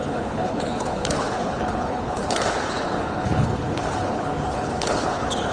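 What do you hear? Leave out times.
Squash rally.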